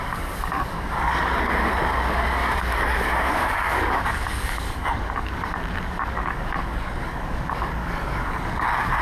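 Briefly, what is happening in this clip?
Garden hose spray nozzle spraying water onto potted plants and soil.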